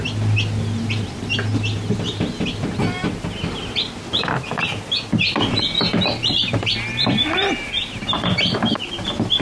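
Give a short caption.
Newly hatching chicks peeping.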